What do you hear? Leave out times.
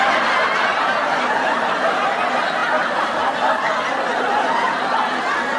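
Canned audience laughter, a crowd laughing steadily after a joke's punchline.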